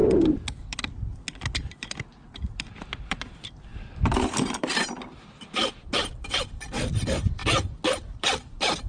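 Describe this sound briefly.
Farrier's rasp drawn back and forth over a shod horse's front hoof.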